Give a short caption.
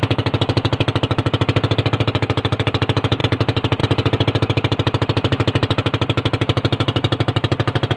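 Motorized outrigger boat's engine running steadily at cruising speed, a loud, fast, even putter.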